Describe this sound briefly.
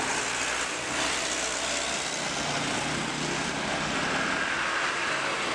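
Jet engine noise from a Boeing 777 rolling along the runway.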